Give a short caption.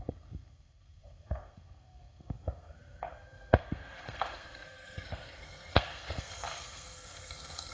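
Model Cessna 182's motor giving a thin, steady whine as the plane rolls out on tarmac after landing.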